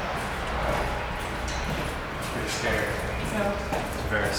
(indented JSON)
{
  "title": "Poznan, Ogrody district, near Rusalka lake - underpass",
  "date": "2014-03-29 15:34:00",
  "description": "recording in an underpass commonly used by strollers and runners on their way to Rusalka lake. conversations, tick-tocks of bike gears, dog puffing, excavator working in the distance. nice, lush reverb.",
  "latitude": "52.42",
  "longitude": "16.89",
  "altitude": "75",
  "timezone": "Europe/Warsaw"
}